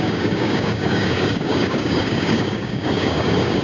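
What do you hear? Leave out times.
Steam-hauled train running along the line, heard from on board: a steady rumble of wheels on the rails and rushing air, with scattered clicks over the rail joints.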